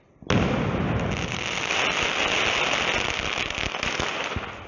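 Desi India 3-in-1 sky shot aerial firework shell bursting with a sudden loud bang about half a second in, followed by a dense crackle of sparks that slowly fades over the next four seconds.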